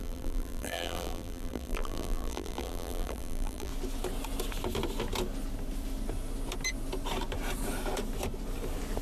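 A steady low mechanical hum with many scattered clicks and knocks, and a louder rustling noise about a second in.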